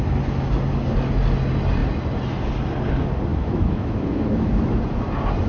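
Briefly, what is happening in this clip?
Freight cars of a circus train rolling slowly past close by: a steady rumble of wheels with clickety-clack over the rail joints.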